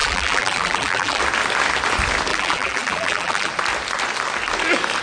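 A large theatre audience applauding, with dense, steady clapping that thins out near the end.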